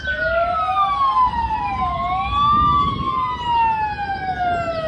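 Fire engine sirens wailing: two overlapping wails sliding slowly up and down, one rising while the other falls, with a low engine rumble underneath.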